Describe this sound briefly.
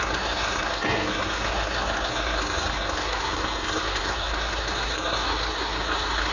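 Backhoe loader's diesel engine running steadily while the front loader arm works, with four sharp knocks at irregular intervals.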